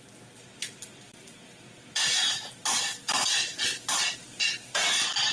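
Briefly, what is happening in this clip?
A metal utensil scraping and clattering in a stainless steel skillet, stirring garlic and ginger in hot oil.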